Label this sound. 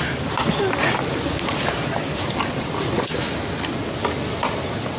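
clicks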